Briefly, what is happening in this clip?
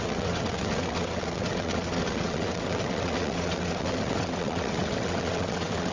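Lockheed Super Constellation's Wright R-3350 18-cylinder radial piston engines running steadily with propellers turning, a loud, even drone.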